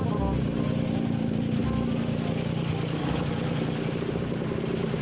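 Small go-kart engine running steadily with a fast, even putter as the kart is driven along.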